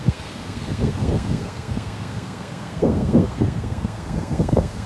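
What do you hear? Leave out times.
Wind rumbling on a phone microphone outdoors, with irregular soft thumps and crunches from handling and steps.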